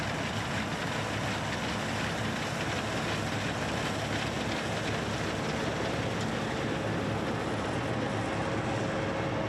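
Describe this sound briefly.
New Holland combine harvester running while harvesting barley: a steady drone of engine and threshing machinery that slowly grows louder.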